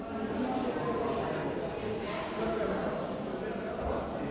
ITÜ Architechture bldg survey, Studio 1
sonic survey of 18 spaces in the Istanbul Technical University Architecture Faculty
6 March 2010